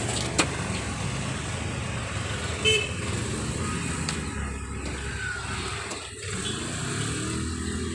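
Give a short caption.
Steady traffic hum with short vehicle-horn toots.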